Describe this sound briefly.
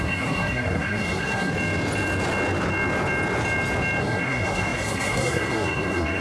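Double-stack container well cars rolling past, a steady rumble of steel wheels on rail with occasional sharp clicks. Over it, the level-crossing warning bell keeps up a steady high ringing.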